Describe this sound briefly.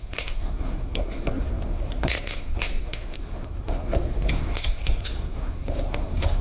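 Small metallic clicks and clinks of a hex key working the screws of a surface grinder's oiler cover: a scatter of sharp ticks.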